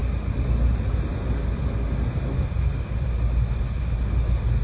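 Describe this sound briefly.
Passenger train running steadily at speed, heard from inside a coach: a continuous deep rumble of wheels on rail, with no clicks or changes.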